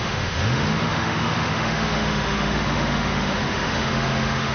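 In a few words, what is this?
car engine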